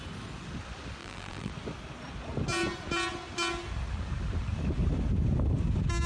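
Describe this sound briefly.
Road traffic with vehicle horns honking.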